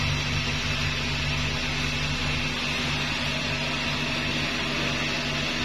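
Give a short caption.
Sawmill saw and its motor running steadily with a constant hum.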